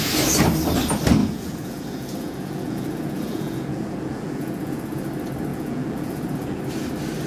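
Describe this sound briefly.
Interior running noise of a Saltsjöbanan C10/C11 commuter train: a steady rumble.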